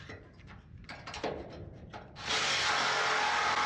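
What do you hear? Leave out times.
A few light handling clicks and knocks.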